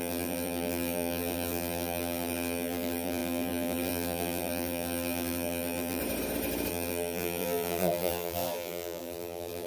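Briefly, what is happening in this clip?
Steady engine noise.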